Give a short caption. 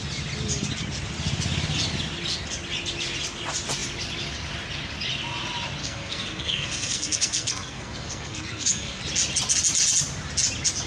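Budgerigars chirping and chattering.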